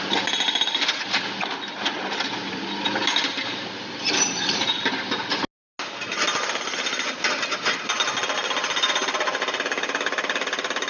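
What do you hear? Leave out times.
Hydraulic breaker hammer on an excavator pounding rock in rapid, continuous blows, with an excavator's diesel engine running steadily underneath.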